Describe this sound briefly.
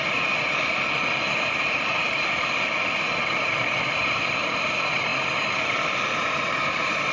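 Handheld gas brazing torch burning steadily with a continuous hiss as it heats the compressor's brazed pipe joints to unbraze them for removal.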